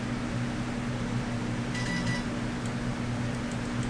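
Steady low hum of a computer fan and room noise picked up by a desk microphone, with a few faint clicks from a mouse near the end.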